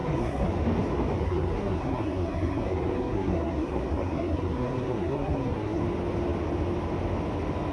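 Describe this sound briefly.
JR West 201 series electric train running between stations, heard from inside the car: a steady rumble of wheels and motors with a constant whine-like tone above it.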